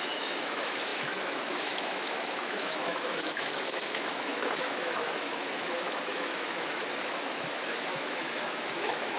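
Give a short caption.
Steady running water.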